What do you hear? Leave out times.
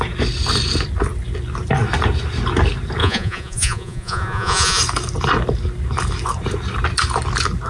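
Close-up chewing and biting of a chicken wing, with scattered short, wet mouth clicks.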